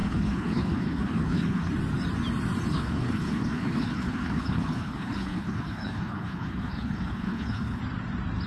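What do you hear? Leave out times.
Steady hum of road traffic.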